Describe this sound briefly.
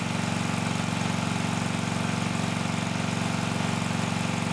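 Pump running steadily, pushing liquid through a Liquid Controls M-7-1 positive-displacement flow meter in series with a master meter during a calibration run. It is a constant hum that does not change in pitch or level.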